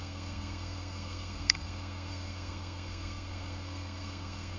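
Steady low electrical hum and hiss from the recording setup, with a single computer-mouse click about one and a half seconds in as a workspace is picked from a drop-down menu.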